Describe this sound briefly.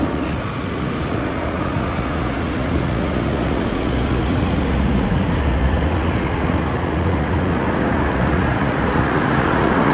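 Road vehicle noise.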